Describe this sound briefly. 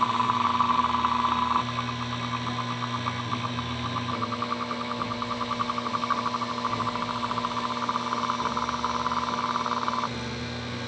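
A power tool running steadily with a high whine and a fast buzzing flutter.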